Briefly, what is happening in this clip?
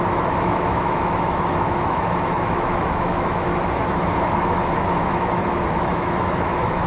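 MTR M-train metro car running at steady speed through the Eastern Harbour Crossing tunnel, heard from inside the car: a continuous rumble of wheels on rail with a sustained howling whine over it. The howl is the noise from the A237 end that the recordist likens to the old A185 car.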